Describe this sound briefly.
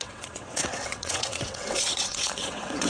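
Paper crinkling and rustling as a sheet is handled and unfolded, with irregular light clicks and taps of small plastic toy pieces on a hard tabletop.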